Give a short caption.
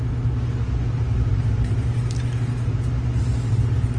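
Steady low hum of background noise at an even level, with no distinct strokes or knocks over it.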